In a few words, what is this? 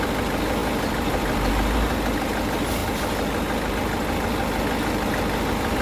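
diesel engine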